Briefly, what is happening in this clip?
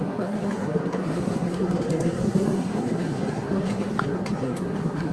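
Interior running noise of an E5 series Shinkansen heard from inside the passenger cabin: a steady rumble with a low hum, with a few faint clicks scattered through it.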